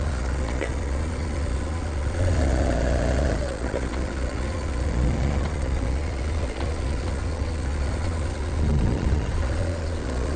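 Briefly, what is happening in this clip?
A BMW R1200 R's boxer-twin engine running at low road speed, with the revs rising and falling several times as the throttle is opened and closed.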